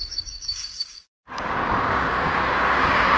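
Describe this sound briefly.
A songbird singing rapid series of high, evenly repeated notes.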